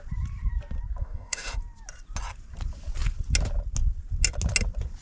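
A rooster crowing once, one drawn-out call lasting about two seconds, followed by scattered sharp knocks and clicks.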